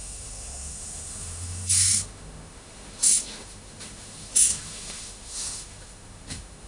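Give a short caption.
Small homemade wheeled robot's drive motors running in brief spurts.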